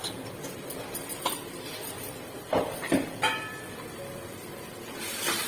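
Steel utensils knocking against an aluminium cooking pot a few times, the loudest clank about two and a half seconds in, followed by a short ringing tone. Near the end the masala of tomatoes and spices starts to sizzle in the pot.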